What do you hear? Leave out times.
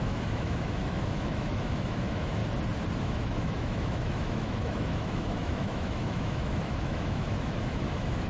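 Waterfalls and white-water rapids of the Iguaçu (Iguazu) Falls, a steady dense rushing of water.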